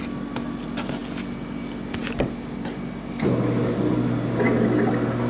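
Soft wet taps and a few sharp clicks of raw rabbit meat and backbone being handled on a plastic cutting board. About three and a half seconds in, a steady low hum starts up and holds.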